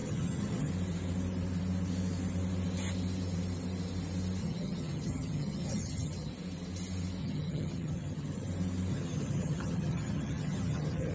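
Gravity-feed airbrush spraying paint, a hiss that flares up in several short bursts as the trigger is worked, over a steady low hum.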